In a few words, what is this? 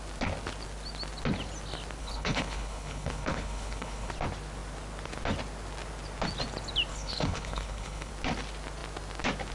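footsteps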